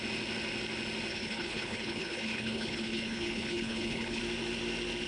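Hamilton Beach Bebe baby food maker's blender motor running steadily, pureeing steamed sweet potato: a constant hum with a high whine.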